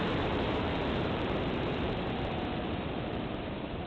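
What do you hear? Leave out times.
Onboard sound of an RC Sukhoi Su-26 aerobatic model in flight: its engine and propeller running loud.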